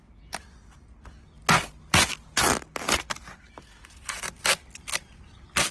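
Peel ply being ripped off a cured epoxy deck repair: about a dozen short tearing pulls at uneven intervals, one a little longer than the rest.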